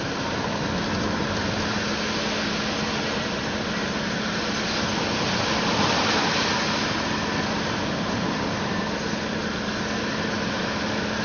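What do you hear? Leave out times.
Steady engine and road noise heard from inside a moving car.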